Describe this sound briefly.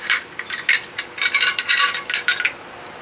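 Metal clicking and clinking of a hand tube-flaring tool being unscrewed and taken off a freshly flared metal tube. Three louder scraping noises follow as the tube is handled.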